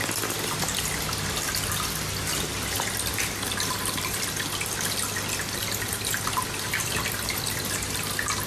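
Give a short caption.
Small aquarium bubbling: a steady stream of air bubbles rising and popping with trickling, dripping water, over a steady low hum.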